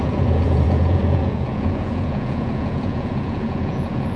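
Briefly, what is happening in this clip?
Cummins ISL9 diesel engine of a NABI 40-SFW transit bus running, heard from inside the bus.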